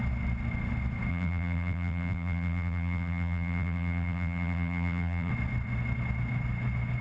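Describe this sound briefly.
Engine of the camera vehicle running steadily at low revs on a slow lap, with a steady high whine and road and wind noise.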